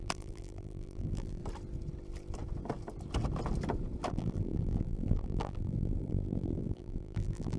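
A freshly landed fish thrashing on a wooden boat deck: a string of irregular knocks and thumps over the steady hum of an engine.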